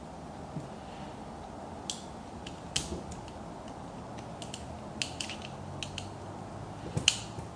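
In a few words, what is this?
locker parts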